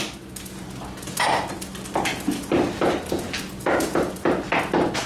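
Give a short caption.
Kitchen knife chopping on a plastic cutting board.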